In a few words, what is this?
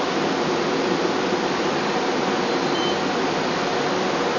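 touch screen beep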